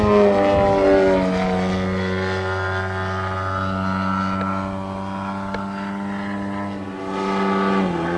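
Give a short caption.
Aeroworks Extra 300 radio-controlled aerobatic plane in flight, its DLE111 twin-cylinder two-stroke petrol engine with Zimmerman canister mufflers turning a 27x10 Mejzlik propeller.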